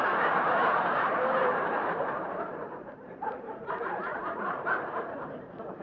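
Studio audience laughing: a big laugh that slowly dies away, thinning to a few scattered laughs near the end, heard through the narrow sound of an old live radio broadcast recording.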